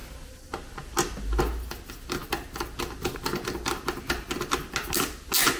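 Hand screwdriver driving a screw into an Instant Pot's plastic bottom cover: a run of small, irregular clicks and scrapes, sharper and louder in the last couple of seconds.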